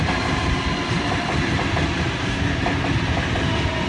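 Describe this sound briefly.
Sydney Trains Waratah double-deck electric train passing.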